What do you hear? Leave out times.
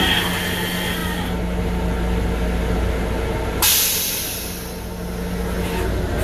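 Long Island Rail Road M7 electric railcar running, heard from inside its restroom: a steady low rumble with a steady hum.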